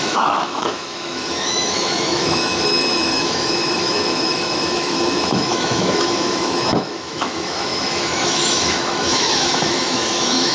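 A few sharp knocks and rustles from hands fitting Velcro-backed battery packs into a 3D-printed plastic model, the loudest knock about 7 seconds in. Under them is a steady whirring hum with thin tones that shift in pitch.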